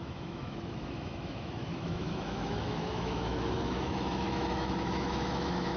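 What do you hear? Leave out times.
Two John Deere tractor engines, a 5210 and a 5075E, working under heavy load as they pull against each other on a chain.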